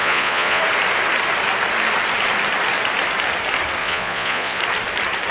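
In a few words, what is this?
audience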